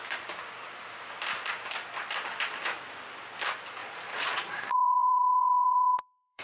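Clear plastic snack bag crinkling in short crackles as it is handled and opened with a box cutter, then a loud single-tone censor bleep for over a second that cuts off abruptly into dead silence.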